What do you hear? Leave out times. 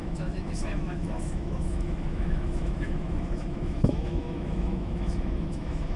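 Steady low rumble of a high-speed train in motion, heard from inside the carriage.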